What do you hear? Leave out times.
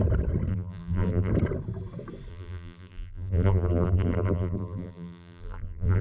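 Scuba diver's exhaled breath bubbling out of the regulator underwater, heard through the camera's underwater housing.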